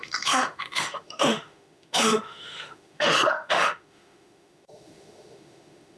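A young man coughing hard, about seven short coughs in quick succession, the later ones into his sleeve; the coughing stops about halfway through.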